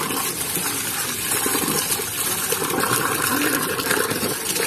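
A steady jet of water from a standpipe tap gushing and splashing onto the ground and over cupped hands.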